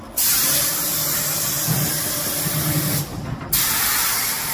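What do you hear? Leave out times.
Automatic door-painting machine's air-atomizing spray gun hissing in bursts as it sweeps over a wooden door, switching on and off as it passes.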